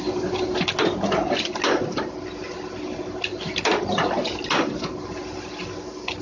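Double-die paper dona making machine pressing: sharp clanks as the forming dies come down, four times, in pairs about a second apart, over a steady hum.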